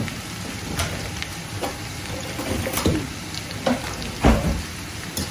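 Raw potato strips frying in hot butter and oil in a pan: a steady sizzle with scattered pops about once a second, and one dull knock a little past three and a half seconds in.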